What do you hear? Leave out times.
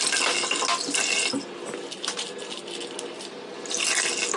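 Hands squeezing a wet mash of ground dry fruits in milk, liquid squelching and dripping back into the bowl in irregular bursts.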